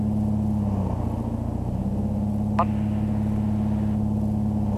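Tecnam P2010's piston engine held at run-up power (about 2100 RPM) while the constant-speed propeller is cycled for the pre-takeoff check: the engine note sags about a second in, comes back up a second later, then sags again near the end. A brief falling chirp sounds about halfway through.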